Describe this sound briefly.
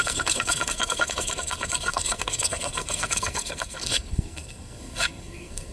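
Sickle blade scraping and shaving a green bamboo stick: a sharp knock.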